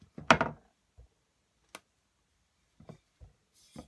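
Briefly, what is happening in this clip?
Wooden rolling pin handled and rolled over a sheet of cold porcelain clay on a tabletop, giving scattered wooden knocks and taps.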